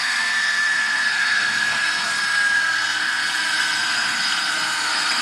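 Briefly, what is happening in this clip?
Boeing 767-300ER's twin turbofan engines running at low power as the airliner taxis and lines up on the runway.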